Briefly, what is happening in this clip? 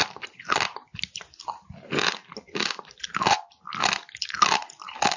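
Close-miked chewing of raw warty sea squirts (Styela plicata).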